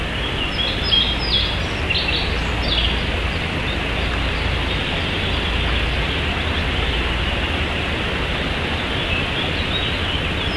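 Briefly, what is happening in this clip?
Forest birds singing.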